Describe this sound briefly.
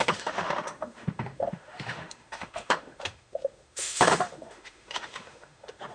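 Camp cookware and utensils clinking and knocking as coffee is being made.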